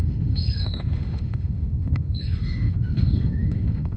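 A flock of gulls calling over the water, short squawking calls overlapping in clusters, over a steady low rumble.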